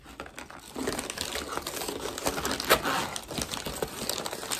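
Crinkling and rustling of paper and plastic packaging being handled, beginning about a second in, with many small clicks and one sharper one near the middle.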